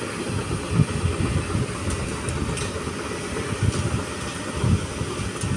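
Battery-powered ride-on road sweeper running as it drives along concrete with its side brush sweeping: an uneven low rumble with a faint steady high whine.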